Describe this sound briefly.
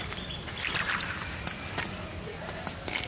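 Outdoor rural background with short bird chirps and a few brief sharp sounds.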